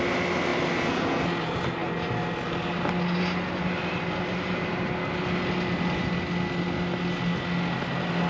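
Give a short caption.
Bobcat skid steer loader's diesel engine running steadily as it carries a steel squeeze chute.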